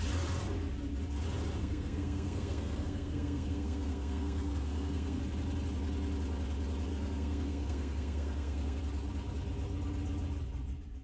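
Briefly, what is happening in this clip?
A swapped-in 6.0-litre V8 in a CUCV truck, heard from the cab, repeatedly starting and stalling.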